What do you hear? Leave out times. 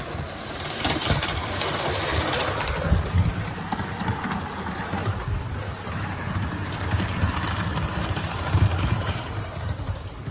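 Model HST train running along the layout's track: the small electric motor whirring and the wheels rumbling on the rails, getting louder and quieter in turn, with a few clicks along the way.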